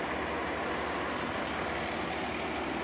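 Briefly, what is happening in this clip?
Power paddy thresher running steadily with a continuous mechanical drone while rice sheaves are fed into it and threshed.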